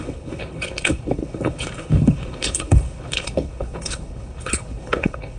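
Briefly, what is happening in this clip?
Sugar cookie being chewed close to the microphone, ASMR-style: a run of small, crisp, irregular crunches.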